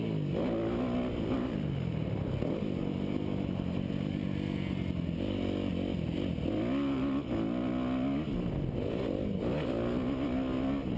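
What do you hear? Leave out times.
Yamaha motocross bike's engine, recorded on board, revving up and backing off over and over as the bike is ridden hard around a dirt track.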